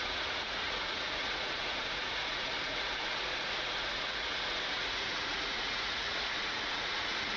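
Steady hiss and rumble inside the flight deck of a Boeing 747-8 freighter rolling at taxi speed just after landing, even in level throughout.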